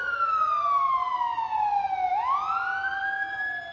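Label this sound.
siren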